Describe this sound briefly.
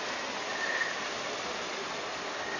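Steady rush of flowing water from a small waterfall and stream.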